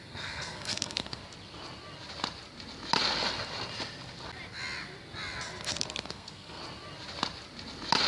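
Crows cawing in short runs of a few caws, with a few sharp knocks. Twice the caws are covered by a louder burst of rushing noise.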